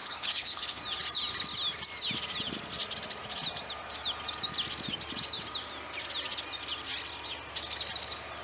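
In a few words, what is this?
birds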